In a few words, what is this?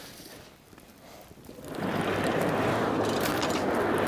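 forge blower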